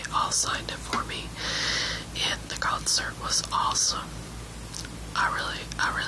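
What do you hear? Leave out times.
A woman whispering close to the microphone, phrase after phrase with short pauses between them.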